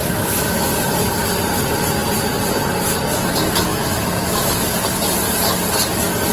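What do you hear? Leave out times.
Gas wok burner running with a steady rush of flame under a wok of frying noodles, with the noodles sizzling and a metal ladle scraping and tapping against the wok now and then.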